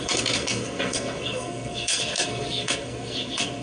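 About ten sharp, irregular clicks and taps from a bicycle tyre and inner tube being handled against the metal rim while the tube's valve is pushed into the rim's valve hole.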